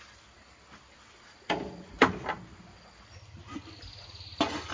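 A few sharp knocks and clatters, the loudest about two seconds in, then near the end the clank of a metal pot lid being lifted off a cooking pot.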